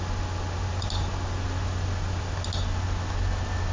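Two faint computer mouse-button clicks about a second and a half apart over a low steady hum, the clicks of filling areas with a drawing program's fill tool.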